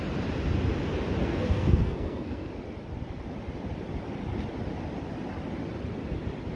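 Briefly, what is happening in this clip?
Rough sea breaking on a sand beach: a steady wash of surf with wind on the microphone.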